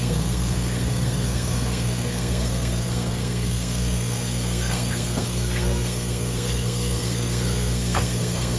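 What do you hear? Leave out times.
A thin stream of running water pours steadily onto a cut-open olive flounder on a plastic cutting board, rinsing the blood out as the fish is bled. A steady low machine hum runs underneath.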